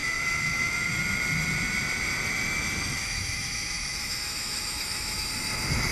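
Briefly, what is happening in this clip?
Zipline trolley pulleys running along the steel cable.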